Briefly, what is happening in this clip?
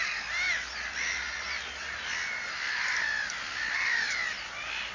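A dense chorus of many overlapping animal calls, short repeated notes that carry on without a break.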